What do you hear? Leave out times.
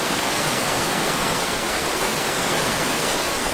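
Elephant Falls, a three-tiered waterfall carrying heavy monsoon-season flow: a loud, steady rush of falling water.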